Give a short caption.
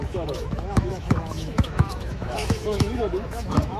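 A basketball bouncing on a hard outdoor court during a pickup game: sharp, irregular thuds from dribbling and the ball hitting the ground, over the voices of players talking.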